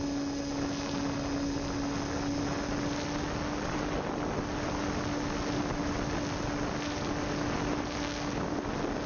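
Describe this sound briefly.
Onboard sound of a SkyMule RC model plane in flight: its electric motor and propeller give a steady hum that sags slightly in pitch a couple of times as the throttle changes, over heavy wind rush on the camera microphone.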